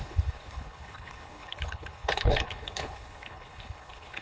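Typing on a computer keyboard: scattered keystrokes with one louder knock about halfway through.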